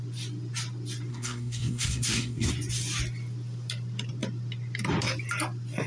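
Metal utensils clicking and knocking against a porcelain washbasin while poking at its drain, which is clogged with wet toilet paper; the loudest knocks come about two and a half seconds in. A steady low hum runs underneath and cuts out near the end.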